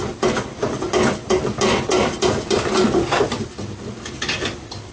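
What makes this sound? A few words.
screwdriver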